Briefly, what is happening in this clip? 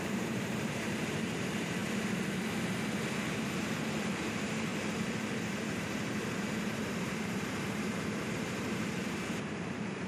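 Loud, steady drone of heavy machinery running aboard a bucket-line tin dredge, heard in the engine room: a deep, even hum with a thin steady whine above it.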